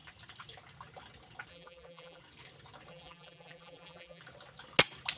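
A single air rifle shot, a sharp crack near the end, firing a 13.43-grain slug at a target 45 m away, followed right away by a fainter knock. The shot is a direct hit on the target.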